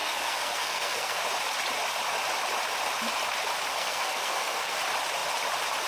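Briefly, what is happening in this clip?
Steady rushing of a small forest stream.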